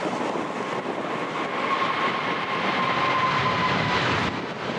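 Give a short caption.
Boeing 777 jet engines as the airliner goes by.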